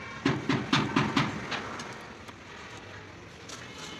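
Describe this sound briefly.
Running vehicle noise.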